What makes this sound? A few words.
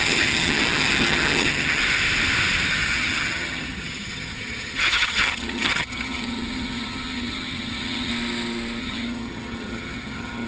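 jet ski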